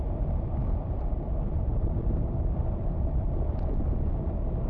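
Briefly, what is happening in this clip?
Wind rushing over the microphone of a camera mounted on a moving motorcycle, with a steady hum running underneath.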